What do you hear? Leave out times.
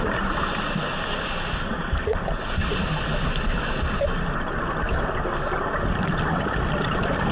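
Underwater sound heard through a camera housing: a steady crackle.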